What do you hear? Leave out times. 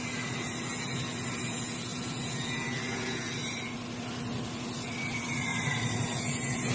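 Gravity-feed paint spray gun hissing steadily as it atomises paint onto metal mesh, with the air compressor feeding it running underneath as a steady hum.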